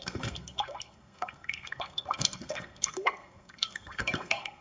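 Cooking oil being poured in a thin stream into an empty nonstick kadai: an irregular run of gurgles, drips and splashes as it pools in the pan, trailing off near the end.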